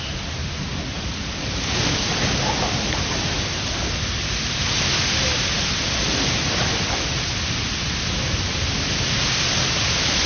Strong wind through reeds in this exposed surreal place, Woodbridge, UK - Strong wind through reeds in this exposed surreal place